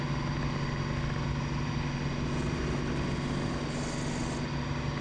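Milling spindle of a 1998 Shoptask XMTC lathe-mill combo running with a steady hum while an end mill takes very light leveling cuts across the face of a steam-engine connecting rod. A brief high hiss comes about three and a half seconds in.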